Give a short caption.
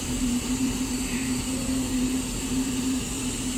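Heisler geared steam locomotive standing with steam up, giving a steady hiss over a constant low hum, with no exhaust beats.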